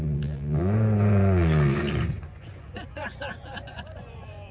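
Chevrolet Cruze's engine revved hard once while standing still, its pitch rising and falling back over about a second and a half before the revs drop away, leaving crowd chatter.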